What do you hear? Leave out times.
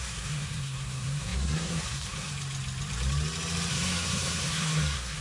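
Porsche 996 flat-six engine running through its first start-up after new tappets were fitted to cylinders 1–3, the tappet noise under check. Its pitch dips and rises again a few times.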